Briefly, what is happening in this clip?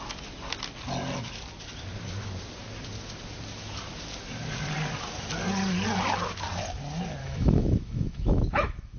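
Two dogs, a Catahoula and a Shar Pei–golden Lab mix, playing rough together.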